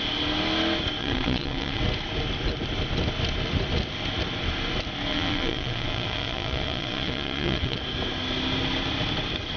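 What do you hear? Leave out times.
Motorcycle engine running under way, rising and falling in pitch with throttle and gear changes through the bends, over a steady rushing noise of wind and road.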